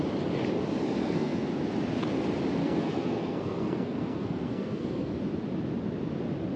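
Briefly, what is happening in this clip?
Ocean surf breaking and washing up a sandy beach, a steady rush with no pauses, mixed with wind on the microphone.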